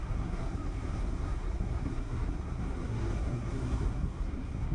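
Honda CBR150R's single-cylinder engine pulling under acceleration, its pitch climbing slowly over a few seconds, under a steady rush of wind noise.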